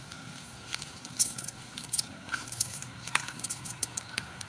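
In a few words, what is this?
clicks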